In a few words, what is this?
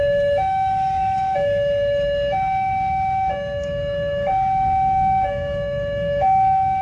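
crossing alarm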